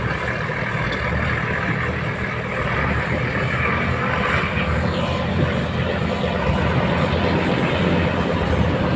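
Fishing boat's engine running steadily, briefly swelling louder with a pitched note near the end.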